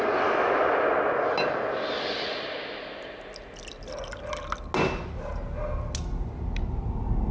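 Amber liquor poured from a bottle into a cut-glass tumbler, the pour trickling and fading out about three and a half seconds in. A single sharp glass clink comes about five seconds in.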